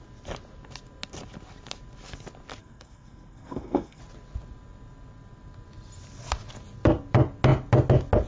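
A trading card handled into plastic protectors: faint crinkles and clicks of a soft plastic sleeve, then a quick run of about eight sharp plastic taps and clicks as the card is seated in a rigid top loader near the end.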